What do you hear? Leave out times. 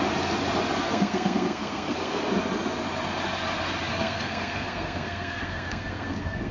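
Electric light-rail tram passing close on wet track and running away round a curve.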